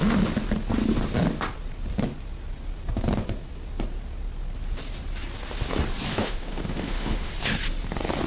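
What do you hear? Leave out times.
A massage therapist's hands rubbing and pressing over cloth during a dry massage: fabric rustling and brushing in a string of short strokes.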